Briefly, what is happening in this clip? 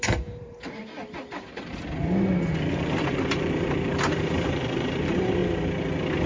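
A couple of sharp knocks.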